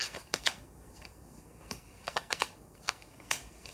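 Oracle cards being drawn from a deck and laid down on a tabletop: a string of short, sharp clicks and taps, in two bunches.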